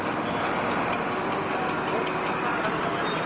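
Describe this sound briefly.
Diesel engine of a backhoe loader running steadily amid people's voices.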